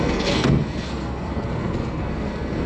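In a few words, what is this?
wind noise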